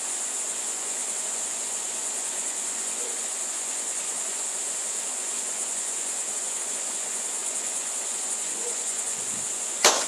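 Steady high insect trilling throughout, broken about nine and a half seconds in by a single sharp pop: the CO2-powered Umarex HDR 50 revolver firing a homemade broadhead dart.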